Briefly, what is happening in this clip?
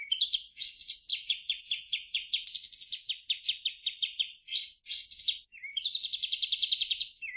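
Bird-lure recording of excited 'kapas tembak' bird calls: a busy, nonstop chatter of high-pitched chirps and rapid trills that repeats in a loop.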